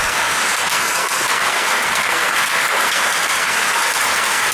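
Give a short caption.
Pea-sized hail and heavy rain falling, a dense steady hiss peppered with many small, sharp ticks of hailstones striking.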